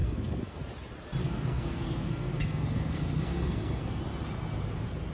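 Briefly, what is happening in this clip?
Low rumble of a moving vehicle heard from inside.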